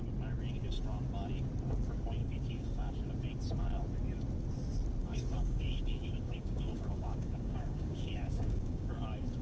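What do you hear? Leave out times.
Steady, loud low rumble of a car's road and engine noise heard inside the cabin at highway speed.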